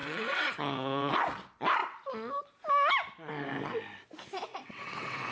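A dachshund growling, with a low rumble broken by several sharp barks.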